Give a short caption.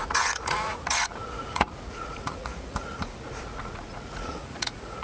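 Oil filter wrench turning the oil filter housing cap tight.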